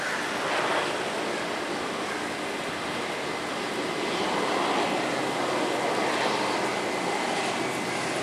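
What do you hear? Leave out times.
Beechcraft King Air 350 (B300) twin turboprop on approach and landing, its two Pratt & Whitney PT6A-60A turboprops and propellers droning steadily.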